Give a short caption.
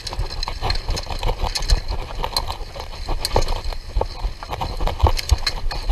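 A mountain bike ridden over a rough dirt trail, its frame and parts rattling and knocking irregularly over bumps, with a steady low rumble underneath.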